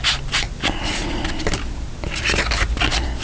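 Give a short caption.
Rapid dabbing and rubbing of ink onto the edges of a paper tag, many quick scuffing strokes in runs with brief pauses, darkening the edges to give the tag an aged look.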